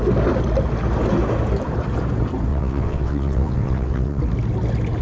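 Steady wash of sea water against shore rocks, an even rushing noise.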